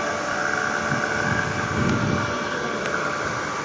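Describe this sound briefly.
Atlas Copco tank-mounted electric vacuum pump running steadily: a constant mechanical hum with a steady whine over it.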